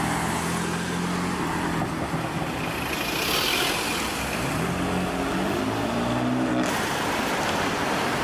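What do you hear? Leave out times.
BMW M4 coupe's engine pulling away through traffic.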